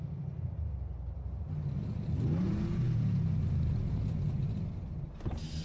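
A car engine revving: a low engine note rises in pitch about two seconds in, then falls back.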